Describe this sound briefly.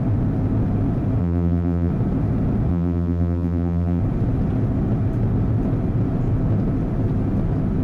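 Inside the cabin of an Airbus A330-200 on descent: the steady, loud rumble of the jet engine and rushing air, heard from a seat beside the engine.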